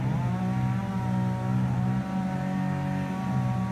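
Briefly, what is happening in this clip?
Two chainsaws running at once while cutting into the trunk of a large mango tree. The higher-pitched saw dips and recovers several times as it bogs in the wood, while the other holds a steadier, lower note.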